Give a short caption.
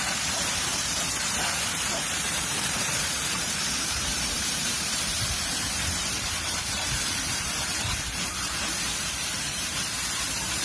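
Jet of water from a hose nozzle spraying onto a car's windows and body panels, rinsing off soap foam: a steady hiss of spray with water spattering off the metal and glass.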